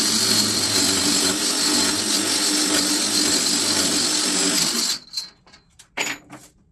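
Cordless drill running steadily under load against a steel strap on a concrete block for about five seconds, then stopping. A few short clicks and knocks follow.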